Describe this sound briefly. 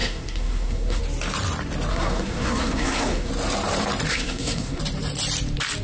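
Plastic toy vehicles being pushed and handled on gritty ground and a cardboard ramp: scraping, rattling and scattered clicks and knocks.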